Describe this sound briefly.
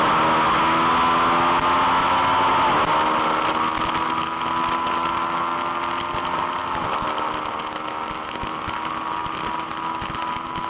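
Honda CB500 parallel-twin race engine heard from onboard at speed, with wind noise, its note changing in steps a few times down a straight.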